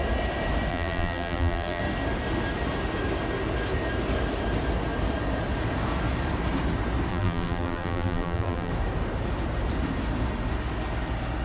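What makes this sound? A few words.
freight train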